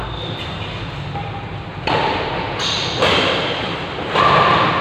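Badminton rackets striking a shuttlecock in a rally: three sharp hits about a second apart, starting about two seconds in, each echoing in the hall.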